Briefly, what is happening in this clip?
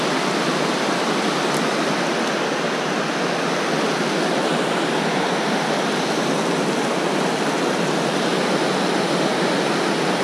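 River whitewater rushing over rocks: a steady, unbroken noise of running water.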